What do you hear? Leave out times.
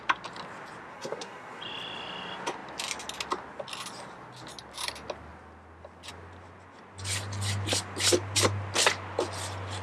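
A hand-held countersinking tool scraping into the plastic screw inserts of a motorcycle top-case mounting plate: short scattered scrapes.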